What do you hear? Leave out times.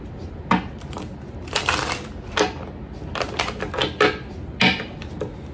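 A deck of tarot cards being handled and shuffled on a table.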